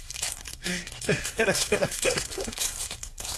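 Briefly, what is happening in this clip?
Foil wrapper of a Bowman baseball card pack being torn open and crinkled, with the cards rustling against each other as the stack is handled.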